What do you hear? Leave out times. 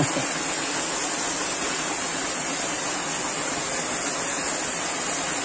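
Small waterfall pouring over rocks into a shallow pool, a steady rush of falling water.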